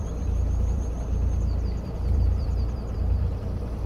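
Low, steady rumble of a small sailing yacht's engine as the boat motors slowly ahead.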